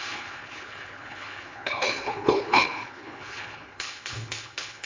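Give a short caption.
Kitchen cooking sounds at a gas hob: a glass jar of tomato sauce and pans being handled.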